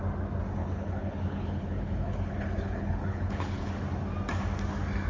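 Badminton rally: sharp racket hits on a shuttlecock, one at the start and three close together from about three and a half seconds in, over a steady low hum in the hall.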